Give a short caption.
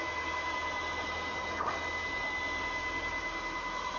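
4 Nm stepper motor driving a Z-axis leadscrew, raising and lowering about 50 kg of weight plates.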